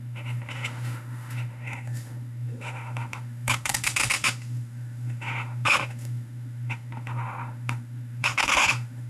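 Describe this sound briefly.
Marker tip scratching over sketchbook paper in short, irregular strokes, a few of them louder, over a steady low hum.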